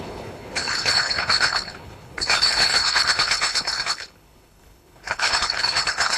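Glass bottles rattling and clinking in carried crates. The sound comes in three bursts of one to two seconds each, with short pauses between.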